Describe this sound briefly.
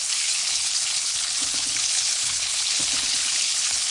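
Flour-coated chicken wings deep-frying in very hot oil: a steady, even sizzle.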